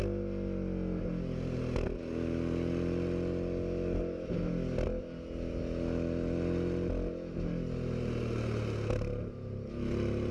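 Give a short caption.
Porsche sports car's engine and exhaust under hard acceleration, the pitch climbing through each gear and dropping sharply at every gear change, several times over, with wind and road noise beneath.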